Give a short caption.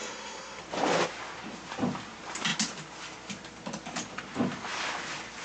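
Rustling swishes of a shiny PVC suit worn over a sauna suit as the wearer moves, with a few light clicks of clothes hangers on a rack.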